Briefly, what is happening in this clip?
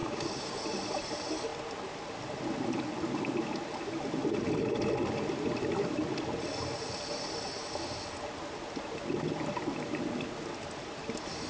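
Scuba diver breathing through a regulator, heard underwater.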